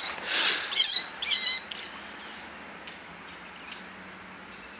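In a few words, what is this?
squirrel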